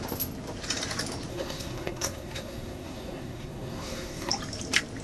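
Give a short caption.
Ice-fishing rod and spinning reel being wound in as a small lake trout is brought up, giving faint clicks and rustles.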